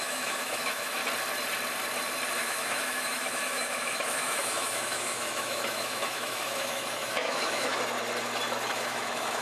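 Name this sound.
bandsaw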